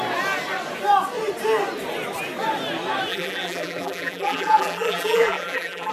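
Overlapping chatter of many voices, people talking and calling over one another with no single voice clear. The sound drops out for an instant right at the start.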